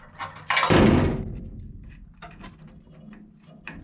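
Lineman's pliers pulling a wire's push-on terminal off an air-handler blower motor's run capacitor: one sharp clunk about a second in that dies away over the next second, then light clicks and scrapes of metal.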